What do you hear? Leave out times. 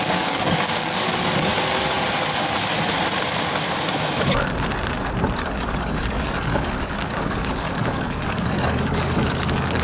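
Rain on the car and tyres hissing on the wet road, heard from inside the cabin over the car's engine.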